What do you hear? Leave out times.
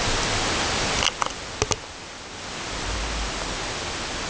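Steady background hiss broken by a scattering of short, sharp clicks.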